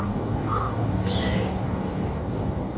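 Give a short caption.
Small black female kitten meowing while being stroked by hand.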